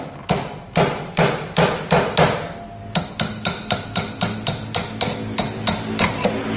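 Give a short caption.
Hammer blows on a flywheel puller screwed into a Honda Supra X 125's alternator rotor, shocking the rotor loose from the crankshaft.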